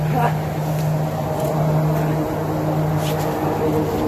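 Toy swords clacking together a few times in a mock sword fight, over a steady mechanical hum.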